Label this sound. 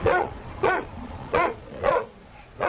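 dog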